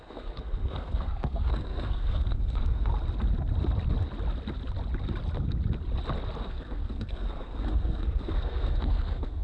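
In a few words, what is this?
wind and water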